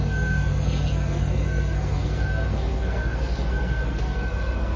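Volvo D13 inline-six turbodiesel truck engine idling steadily, with an intermittent high-pitched beep sounding on and off over it.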